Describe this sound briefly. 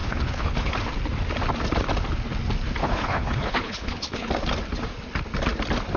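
Mountain bike riding down a dirt singletrack: wind buffeting the camera's microphone and tyres rumbling over the trail, with sharp clicks and rattles from the bike over bumps.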